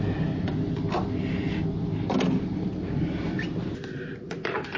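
Hotel room door handle and latch clicking as the door is opened, then a quick run of light clicks and taps near the end as a key card is pushed into the room's wall power slot, over a steady low hum.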